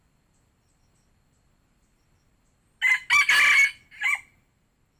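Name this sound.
junglefowl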